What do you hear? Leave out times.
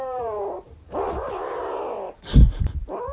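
Grey kitten yowling in long drawn-out calls, three of them, with a rougher, noisier call between the first two.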